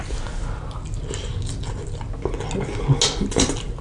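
Close-up eating sounds of fried catfish fillet: quiet chewing, then two sharp, clicking bites about three seconds in.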